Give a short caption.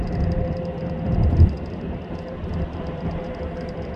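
Road noise inside a vehicle travelling at expressway speed: a steady rumble of tyres and running gear that swells and eases a little, with a faint steady hum over it.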